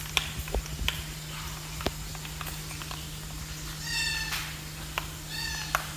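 A baby macaque gives two short, high-pitched calls, about three and a half and about five seconds in. Scattered sharp clicks sound throughout.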